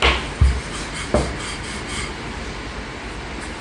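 Roti dough and a wooden rolling pin knocking three times on a kitchen countertop in the first second and a half, then faint rubbing as the dough is dusted and rolled.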